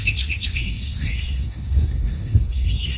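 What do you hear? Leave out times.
Riverside dawn chorus: several birds singing short repeated phrases and trills over a steady high-pitched insect drone, with a low background rumble.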